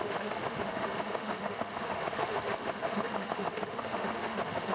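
Small engine of a rail section car running steadily with a fast, even beat as the car rolls along narrow-gauge track.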